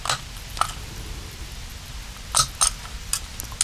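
A few separate sharp clicks from handheld metal hole punches being handled and squeezed on a strip of craft foam. The loudest clicks come about a third of a second in and about two and a half seconds in.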